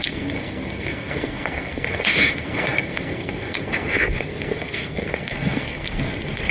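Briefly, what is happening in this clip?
Close-up eating sounds: biting into and chewing crispy-skinned roast chicken, with scattered crunches and sharp smacks.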